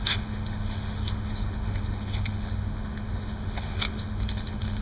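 A dog chewing food out of a stainless steel bowl: scattered soft clicks and smacks of its mouth working the food, over a low steady hum.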